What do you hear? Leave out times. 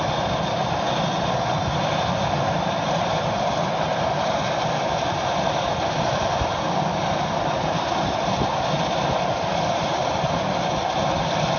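Thrush 510G agricultural plane's GE H80 turboprop running steadily on the ground while its hopper is loaded: a continuous, even engine noise with no change.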